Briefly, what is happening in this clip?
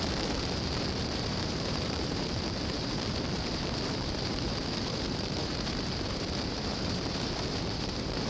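Mooney single-engine airplane's piston engine and propeller running steadily, heard from a camera mounted outside on the tail, mixed with heavy wind noise from the airflow over the microphone.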